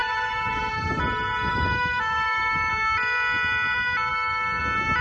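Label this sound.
siren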